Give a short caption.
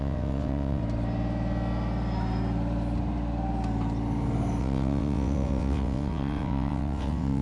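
Kobelco mini excavator's diesel engine running steadily while it digs, heard from the operator's seat.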